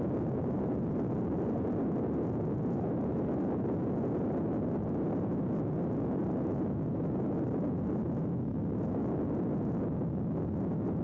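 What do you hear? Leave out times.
Loud, steady wind noise buffeting the microphone, a dense low rush.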